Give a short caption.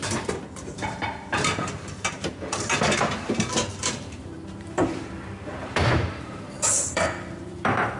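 Scattered clinks and knocks of dishes, pots and utensils being handled on a kitchen counter while cooking.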